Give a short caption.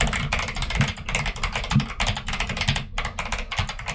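Fast, continuous typing on a custom YMDK Wings mechanical keyboard with Akko Jelly Black linear switches and Akko Neon keycaps. The keys clack in dense quick runs, broken now and then by brief pauses.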